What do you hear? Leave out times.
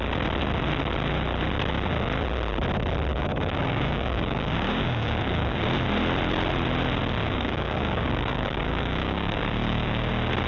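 Kawasaki Brute Force 750 ATV's V-twin engine through a Muzzy aftermarket exhaust, running loud and close, its revs rising and falling over and over as it is ridden.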